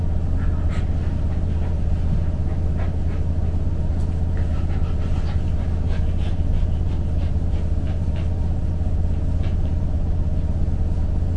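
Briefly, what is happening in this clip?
Samoyed puppy panting softly, with faint rustles of fur being stroked, over a steady low hum.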